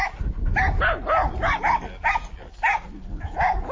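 A dog barking and yipping in a rapid run of short, high calls, about three a second, over a low rumble.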